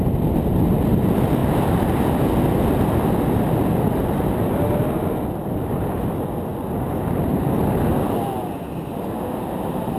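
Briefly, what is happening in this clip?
Airflow buffeting the camera's microphone during a tandem paraglider flight.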